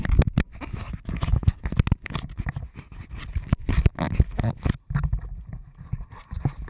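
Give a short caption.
Camera handling noise close on the microphone: a rapid string of knocks, rubs and bumps as the camera is gripped and clamped in place.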